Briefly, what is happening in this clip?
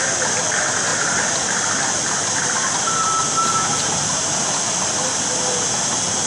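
Steady rushing hiss of a large fountain's water jets splashing, with faint distant voices.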